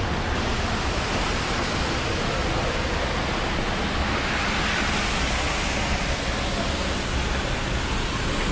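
Upper Düden waterfall rushing: a steady, loud wash of falling water, broken off abruptly just before the end.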